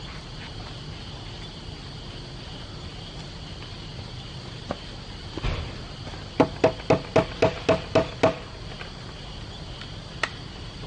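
Hammer blows: eight sharp strikes in quick succession, about four a second, each with a short ringing note, getting a little louder toward the end.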